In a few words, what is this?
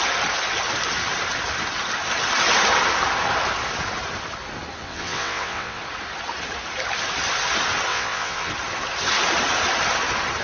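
ocean waves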